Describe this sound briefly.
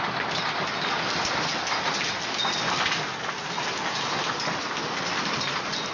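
A heavy hailstorm: large hailstones pelting down in a dense, steady clatter on roofs and ground.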